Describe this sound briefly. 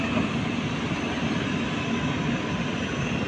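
Steady rolling rumble of LHB air-conditioned passenger coaches passing at speed.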